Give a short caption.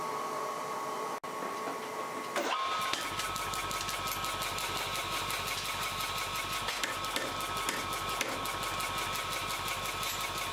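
A mechanical power hammer strikes red-hot steel in a leaf-vein die in a rapid, steady run of blows over the machine's constant whine.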